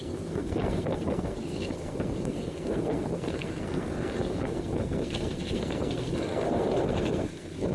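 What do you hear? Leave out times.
Wind on the camera microphone and a snowboard sliding and scraping over snow.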